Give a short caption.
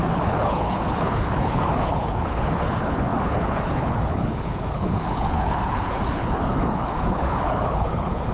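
Heavy motorway traffic rushing past steadily.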